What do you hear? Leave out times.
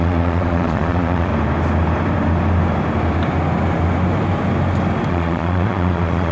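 Many diesel tractor engines revving together in a loud, sustained mass racket.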